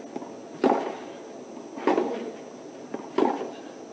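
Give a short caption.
Tennis rackets striking the ball back and forth in baseline rallies.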